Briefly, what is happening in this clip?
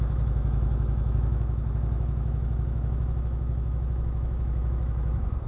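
Motorcycle engine running as the bike is ridden along a city street.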